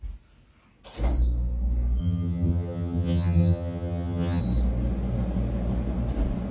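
A household electrical appliance switches on with a click about a second in and hums steadily, with three short high beeps over the next few seconds.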